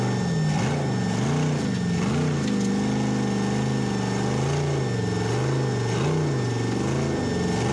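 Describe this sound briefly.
Formula offroad race car's engine revving hard, its pitch rising and falling again and again as the throttle is worked.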